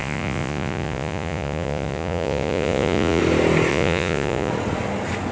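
A motor vehicle passing on the road: its engine hum grows louder through the middle, loudest a little past halfway, then eases off near the end.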